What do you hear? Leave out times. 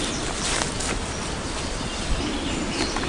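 Woodland ambience.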